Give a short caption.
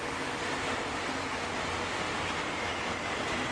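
Bombardier Innovia Monorail 300 train running on its elevated concrete guideway: a steady rumble of rubber tyres and motor hum.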